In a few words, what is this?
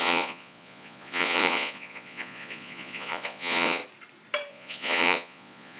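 noodle slurping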